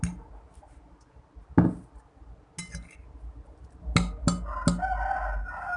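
A fork clinking against a ceramic bowl several times while mixing fried instant noodles. About four and a half seconds in, a rooster crows for nearly two seconds.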